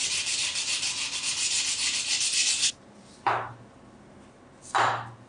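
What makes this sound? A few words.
metal file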